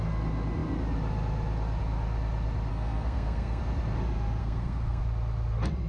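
Truck engine running steadily, a low even hum, with one sharp click about five and a half seconds in.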